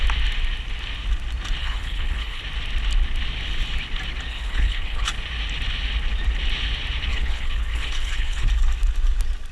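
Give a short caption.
BMX bike rolling along a dirt trail covered in dry leaves and bark, with a steady rolling hiss that swells and fades and many small clicks and rattles, under a low rumble of wind on the microphone.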